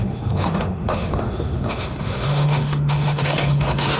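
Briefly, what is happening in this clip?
Folded paper being handled and rubbed: rustling and short scratchy strokes as fingers press and smooth masking tape along a paper edge.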